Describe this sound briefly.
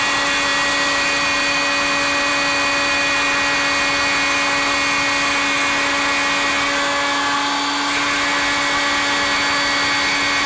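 Router spindle of a hobby CNC machine running at a steady pitch, its quarter-inch flat bit cutting slots into pine.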